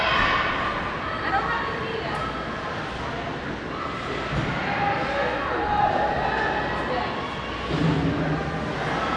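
Indistinct shouting and chatter of voices in an ice arena, in a room that echoes.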